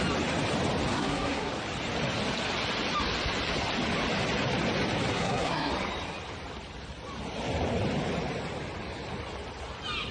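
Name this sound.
ocean waves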